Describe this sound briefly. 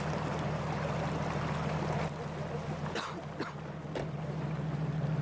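Off-road 4x4 engine running hard under load while its wheels spin in deep snow, with a steady hiss of churned snow.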